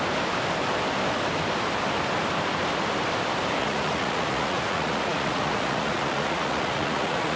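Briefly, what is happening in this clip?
Fast-flowing river water rushing steadily.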